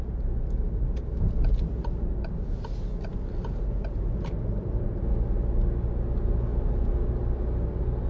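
In-cabin road noise of a 2016 Citroen Grand C4 Picasso 1.6 BlueHDi four-cylinder diesel at motorway speed: a steady tyre and road rumble with a faint engine hum. A few light clicks come in the first half.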